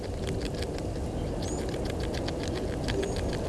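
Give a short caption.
Outdoor waterhole ambience.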